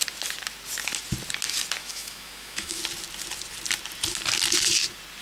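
Crinkling of a Teeccino coffee-substitute bag as it is handled and turned in the hands: scattered faint crackles, with a louder stretch of rustling about four seconds in.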